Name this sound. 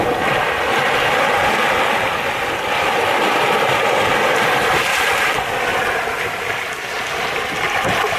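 whale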